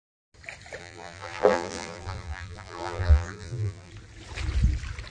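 Shallow water sloshing and splashing around a wading person's legs as a hand fishing line is hauled in, with a sharper splash about one and a half seconds in and a few low rumbles. It starts after about half a second of silence.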